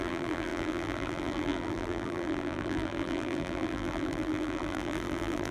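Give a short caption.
Several Pro Boat Recoil electric RC speedboats racing, their brushless motors and propellers whining steadily with small shifts in pitch.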